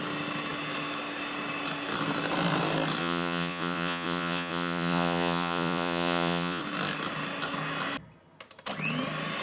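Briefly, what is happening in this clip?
Electric hand mixer running steadily, its beaters whirring through thick chocolate cake batter.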